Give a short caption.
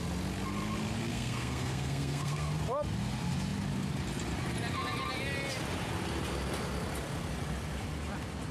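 Vehicle engines on a steep mountain road.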